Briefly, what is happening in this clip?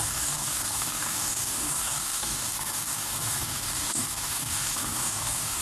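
Potato rings deep-frying in hot ghee over medium heat: a steady, faint sizzle of bubbling fat, with a few sharp ticks scattered through.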